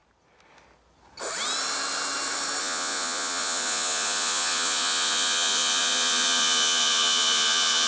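An electric drill starts about a second in, spins up quickly and then runs steadily at speed, its pitch sagging slightly as it goes.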